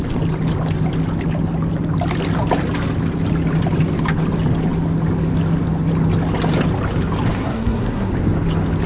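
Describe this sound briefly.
Tour boat's engine running with a steady low drone as the harbour cruise gets under way, growing slowly louder, over the rush of water and wind.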